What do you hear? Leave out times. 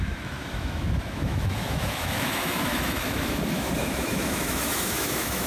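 A two-car diesel multiple unit passing along the platform.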